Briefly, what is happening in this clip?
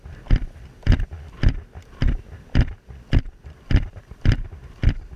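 Helmet-mounted GoPro rattling and knocking on a smooth riding helmet in time with a horse's stride.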